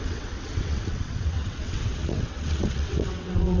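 Wind buffeting the microphone over the steady rush of water gushing from a pump's delivery pipe and splashing into a storage tank.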